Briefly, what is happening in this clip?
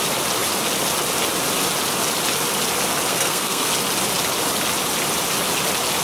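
Steady rain falling, an even, unbroken hiss with no let-up.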